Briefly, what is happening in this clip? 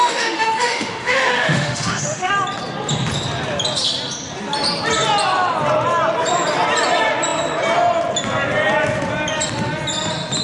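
Live high school basketball play in a reverberant gym: the ball bounces on the hardwood floor again and again, sneakers squeak in short sharp squeals, and players and coaches shout.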